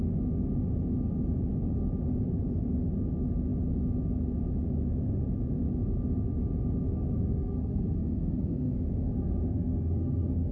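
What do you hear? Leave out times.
Steady cabin noise of a CRJ200 airliner in flight: the low hum of its two rear-mounted GE CF34 turbofans and the rush of air past the fuselage, with a few steady whining tones on top.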